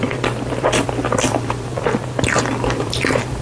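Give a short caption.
Close-miked chewing of soft cream-filled bread.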